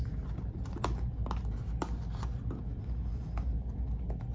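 Light plastic crinkling and soft clicks of sleeved photocards being pushed into a binder's clear plastic pocket pages, a handful of small, separate clicks and rustles over a low hum.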